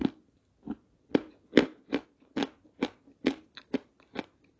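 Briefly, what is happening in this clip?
Close-miked chewing of dry, crumbly edible clay (peschanka), a quick run of sharp crisp crunches.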